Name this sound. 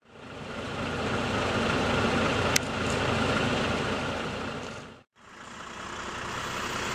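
diesel engine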